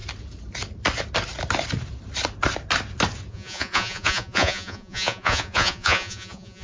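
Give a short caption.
A deck of tarot cards being shuffled overhand by hand.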